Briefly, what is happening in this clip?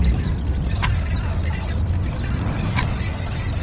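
Small sharp clicks and taps of an Allen key and steel pins against a Yoshimura BMX flat pedal as the pins are hand-threaded in, about seven irregular ticks, the last two the loudest.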